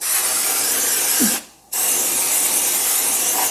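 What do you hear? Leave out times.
Aerosol can of air-conditioner sanitizer spraying into the unit in long, steady hisses. There are five sprays separated by short pauses.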